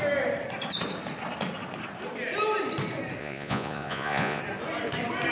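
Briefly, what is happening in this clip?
A basketball bouncing and being dribbled on a hardwood gym floor, with many short sharp bounces. Voices of players, coaches and spectators call and talk throughout, echoing in the large gymnasium.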